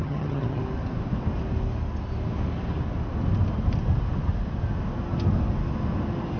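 Steady low rumble of a car on the move, heard from inside the cabin: engine and tyre noise from a 1.7 CDTI diesel, with a faint drone that comes and goes.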